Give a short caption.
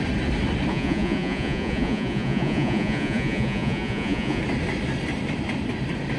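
A long CSX mixed freight train rolling past close by: a steady, loud rolling noise of steel wheels on the rails, with a low hum that comes and goes.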